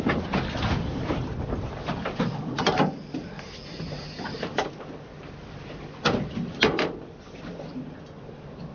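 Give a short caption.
A small boat's outboard motor running steadily, with wind buffeting the microphone and several louder rushes of water from waves breaking close by.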